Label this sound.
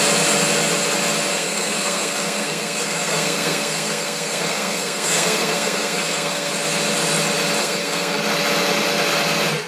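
lathe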